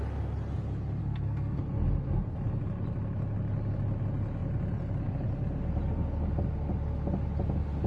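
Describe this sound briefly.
Vehicle engine running with a steady low drone, heard from inside the cab as it drives slowly through floodwater on a road.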